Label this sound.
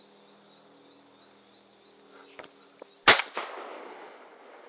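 shotgun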